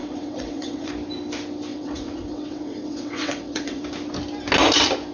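Small plastic clicks of a mini food processor being handled and assembled, then one sharp plastic clatter about five seconds in. A steady low hum runs underneath.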